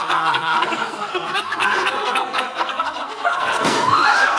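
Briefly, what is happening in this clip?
A group of men and women laughing together in a laughter yoga session, several voices overlapping.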